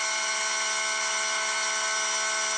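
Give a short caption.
Taig CNC mini mill cutting aluminium with a 6 mm single-flute end mill: a steady, high, many-toned machining whine during each pass.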